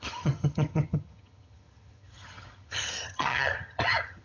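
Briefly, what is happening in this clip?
A man coughing and clearing his throat.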